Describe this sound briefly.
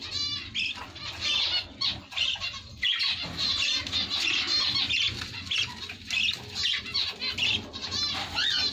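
Many caged birds chirping and chattering at once: a dense, unbroken chorus of short, high-pitched calls.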